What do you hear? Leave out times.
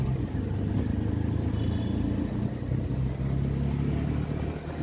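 Auto-rickshaw engine running as it moves through traffic, heard from inside the passenger cabin.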